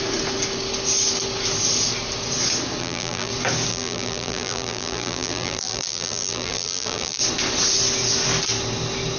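A hand gripping a plastic soda bottle capped with a rubber balloon while Alka-Seltzer reacts in the Diet Coke inside: soft intermittent rubbing and rustling. Two sharp clicks come about five and a half seconds in and another near the end, over a faint steady hum.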